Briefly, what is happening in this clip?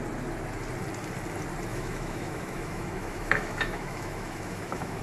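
Onions and tomato pieces frying in oil in a pan, a steady sizzle.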